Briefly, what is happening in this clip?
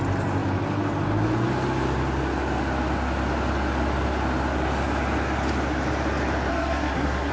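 Sonalika 75 HP tractor engine running under load as it drives a 4-foot rotavator through the soil, heard from the driver's seat.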